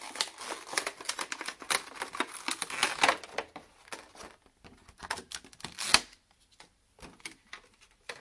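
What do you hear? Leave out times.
Plastic wrapping crinkling and tearing as a Pokémon trading card collection box is unwrapped by hand. The crinkling comes in stretches with quieter gaps, and there are a few sharp clicks.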